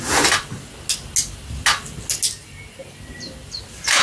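A quiet pause at a table: a few light clicks and taps from handling glasses and a pen, then two faint short bird chirps near the end.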